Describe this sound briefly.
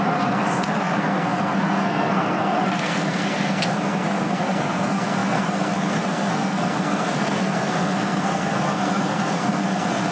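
Airliner cabin noise in flight: the steady, unbroken drone of the engines and rushing air heard from inside the cabin.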